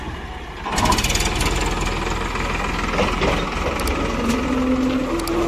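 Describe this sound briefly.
Farmtrac XP41 tractor's diesel engine running under load while pulling a tipping trolley.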